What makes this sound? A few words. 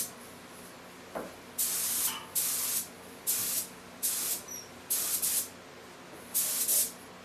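spray gun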